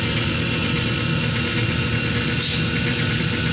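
Electric gear-drive mixer agitator running steadily, its motor and gearbox giving a steady hum while it stirs liquid in a plastic drum. A short hiss about two and a half seconds in.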